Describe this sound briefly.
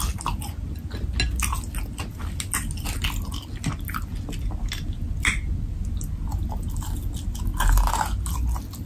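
A person chewing and biting fried potatoes and roasted chicken, with many short crunches and mouth sounds.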